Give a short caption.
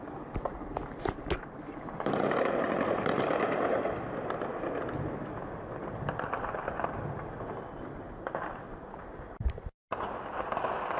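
Distant gunfire from street clashes.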